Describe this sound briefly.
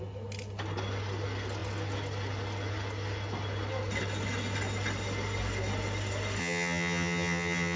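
Lathe boring the inside of a cast harrow hub. The lathe's hum runs steadily.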